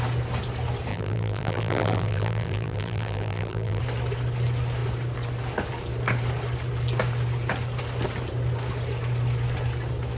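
Wet concrete being worked, a wet sloshing and scraping over a steady low hum, with four sharp knocks a little past the middle.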